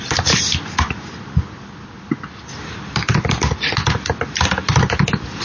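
Typing on a computer keyboard: a few keystrokes in the first second, then a quick run of keys from about three seconds in.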